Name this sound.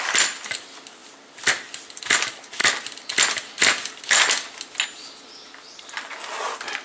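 RC car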